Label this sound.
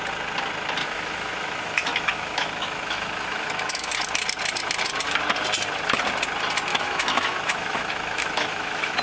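cow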